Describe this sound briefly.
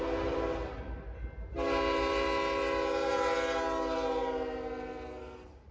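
Union Pacific SD70ACe locomotive's air horn sounding for a grade crossing: a short blast.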